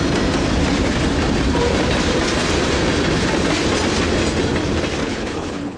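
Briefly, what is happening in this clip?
Norfolk Southern diesel locomotives hauling a freight train pass close by. The engines grow louder as they approach.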